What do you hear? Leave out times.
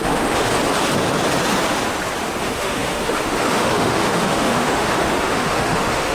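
Small sea waves breaking and washing up a sandy beach.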